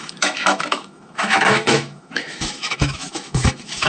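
Hands handling a MacBook Air's aluminium bottom cover and small tools on a desk: scrapes, light knocks and clatter, loudest about one and a half to two seconds in, with a few dull knocks near the end.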